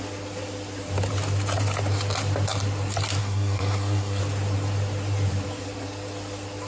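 Crinkling of a coffee bag and a wooden spoon scraping ground coffee into a moka pot's filter basket: a run of short crinkles and scrapes, over a low hum that comes in about half a second in and drops out about five and a half seconds in.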